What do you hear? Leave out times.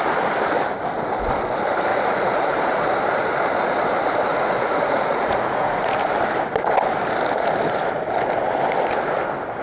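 Muddy floodwater rushing steadily along a swollen creek over rocks and mud.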